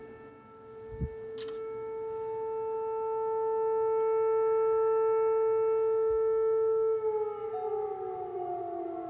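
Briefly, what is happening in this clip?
Civil-defence air-raid warning siren wailing.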